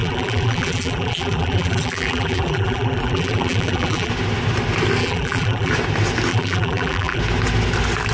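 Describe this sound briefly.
Close-up mouth sounds of someone chewing chocolate: scattered small clicks and crackles over a steady low hum.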